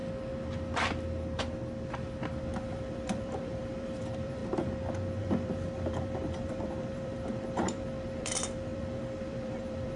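Scattered clicks, knocks and rattles of hands handling the loose motor and blade on the underside of an upturned electric lawn mower, with two louder clacks about a second in and near the end. A steady hum runs underneath.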